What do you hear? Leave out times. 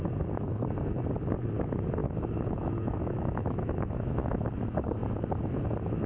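BMW R nineT Scrambler's air/oil-cooled boxer twin running under way, with wind rushing over the microphone. The engine note rises and falls a few times as the throttle is worked.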